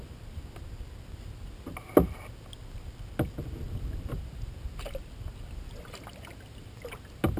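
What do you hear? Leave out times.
Kayak on calm water heard through a camera mounted on its deck.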